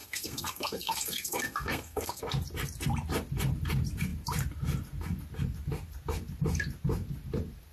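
Black plastic cold-water inlet filter cap of a Navien tankless water heater being pushed and screwed back into its port by hand. Faint, irregular small clicks and rubbing, with soft low bumps, that stop about seven and a half seconds in.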